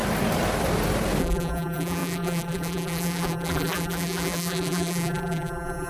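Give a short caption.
Steady low rumble of a running motor or engine.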